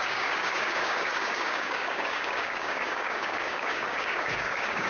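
A roomful of seated people applauding steadily at the close of a talk.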